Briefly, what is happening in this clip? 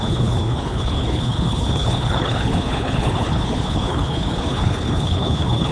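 Crickets chirping.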